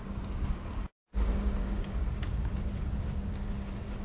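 Steady rumble of wind on the microphone and road traffic while cycling beside a highway. The sound cuts out completely for a moment about a second in.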